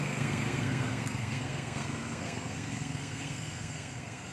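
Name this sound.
vehicle engine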